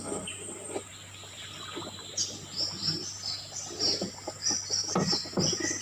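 Forest insects chirping in a string of short, high, repeated notes, about two a second. Two sharp knocks in the second half stand out as the loudest sounds.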